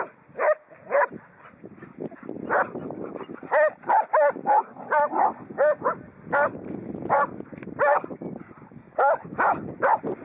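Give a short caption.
Bearded collies barking in play.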